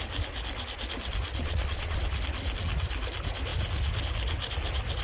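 A piece of shale scraped rapidly back and forth across a sandstone rock: a steady, rhythmic rasp of stone on stone as it streaks off its dark gray, almost black pigment.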